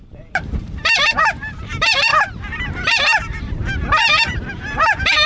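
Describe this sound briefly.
Geese honking.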